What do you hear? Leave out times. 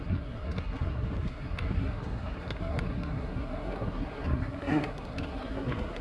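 Mountain bike rolling along a dirt trail: wind buffeting the rider's camera microphone over tyre rumble and a steady hum, with a few sharp knocks and rattles from the bike on rough ground.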